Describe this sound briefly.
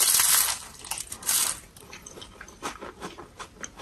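A person biting and chewing a deep-fried crispy cone filled with cheese ice cream. There are about six loud crunching bites, with crackly chewing between them.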